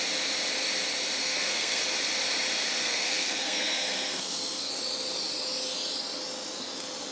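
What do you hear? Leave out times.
TIG welding arc on a steel sprocket hub.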